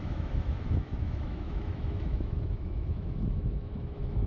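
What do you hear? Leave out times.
Wind buffeting the microphone, a loud gusty low rumble.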